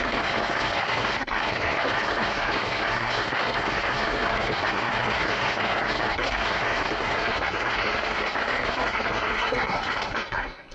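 An audience applauding, steady dense clapping that dies away about a second before the end.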